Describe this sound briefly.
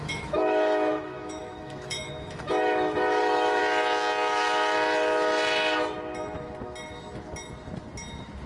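CSX freight train's diesel locomotives sounding their air horn for a grade crossing.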